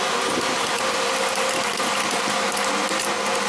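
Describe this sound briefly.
Steady low hum of room tone, with a few faint, light clicks of small metal parts as a screw is fitted by hand into an outboard's shift rod connector.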